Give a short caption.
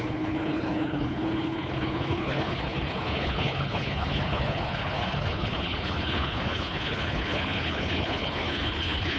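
Twin-engine Boeing 767 jet airliner at high power on its takeoff roll.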